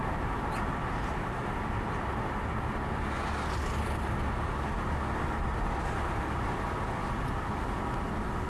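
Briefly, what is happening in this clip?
Car driving along.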